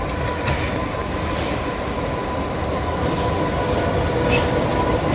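CFR LDH diesel-hydraulic locomotive approaching slowly, its diesel engine running with a steady low rumble and a whine held at one pitch, the sound growing slightly louder near the end. A few faint clicks come through.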